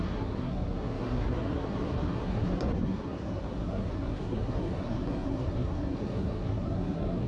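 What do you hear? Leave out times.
Steady low rumble of a moving vehicle, even throughout.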